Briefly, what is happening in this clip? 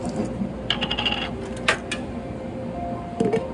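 Cafe crockery and utensils being handled.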